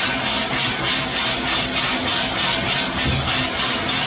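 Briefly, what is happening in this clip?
Loring 15k Falcon coffee roaster running early in the roast, with a batch of beans tumbling in its rotating drum: a rapid, even, rhythmic swishing over a steady machine hum.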